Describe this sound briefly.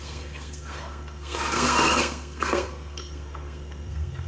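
Instant ramyun noodles slurped from chopsticks.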